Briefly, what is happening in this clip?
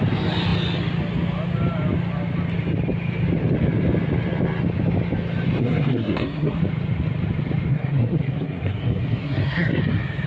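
Street traffic heard from a moving vehicle: a steady engine drone with motorcycles and cars passing, and a few indistinct voices.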